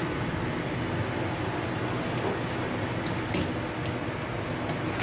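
Steady rushing noise with a low hum underneath, broken by a few sharp clicks, one a little past the middle and two near the end.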